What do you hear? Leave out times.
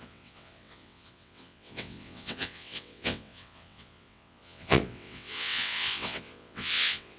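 Hands handling chrome trading cards: light clicks and rubs as the cards are slid and flicked.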